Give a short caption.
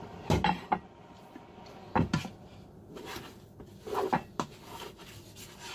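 Boiled potatoes being mashed in a metal pot.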